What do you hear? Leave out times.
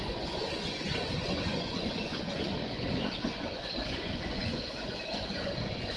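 Empty coal hopper cars of a BNSF freight train rolling steadily across the bridge overhead: a continuous rumble of wheels on the rails, heard from beneath the bridge.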